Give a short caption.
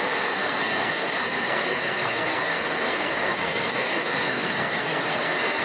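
Steady chorus of insects.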